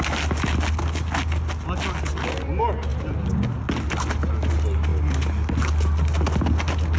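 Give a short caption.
Sounds of a pickup basketball game on an asphalt court: a basketball bouncing, sharp knocks and running footsteps, and players' voices calling out, too indistinct to make out.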